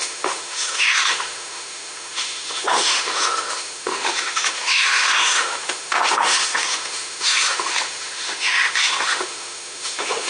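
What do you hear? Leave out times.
Pages of a photobook being turned and handled.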